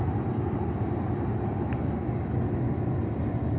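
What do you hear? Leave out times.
Steady low outdoor rumble of background noise, with a faint steady high-pitched tone over it.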